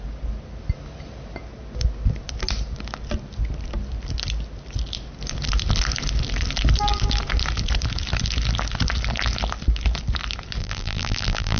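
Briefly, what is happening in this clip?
Softened butter being beaten with a silicone-coated whisk in a glass mixing bowl: a few scattered knocks.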